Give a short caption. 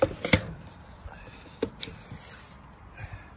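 Charging connector of an Ionity rapid charger being pushed back into its holster on the charger.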